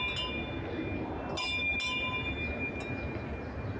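A temple bell ringing, struck twice more about one and a half seconds in. Each strike rings on with a clear tone that slowly fades.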